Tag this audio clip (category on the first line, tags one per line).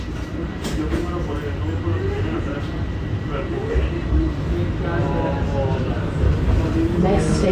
Soundscapes > Urban
ambience
transit
subway
toronto
ttc